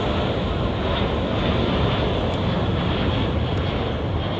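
Boeing 777 jet engines at climb power as the airliner climbs out after takeoff: a loud, steady rumble and rush of jet noise.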